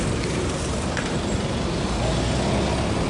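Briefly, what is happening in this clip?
Steady street traffic noise, an even roar of passing road vehicles.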